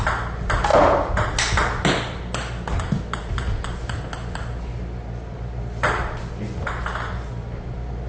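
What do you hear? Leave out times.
Table tennis rallies: a ping-pong ball clicking sharply off rubber paddles and the table in quick runs of hits, with short pauses between points.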